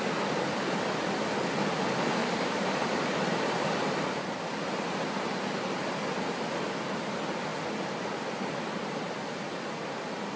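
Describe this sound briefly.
Steady rush of a waterfall and whitewater river pouring through a rocky gorge, a dense roar of falling water that swells and eases a few times.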